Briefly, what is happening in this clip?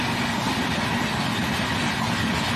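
WDP-4D diesel locomotive horn.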